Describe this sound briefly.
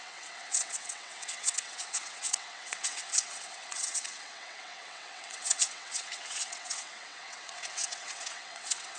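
Budgerigar nibbling and shredding a dyed balsa wood chip with its beak: irregular crisp clicks and small crackles, coming in quick clusters with short pauses between them.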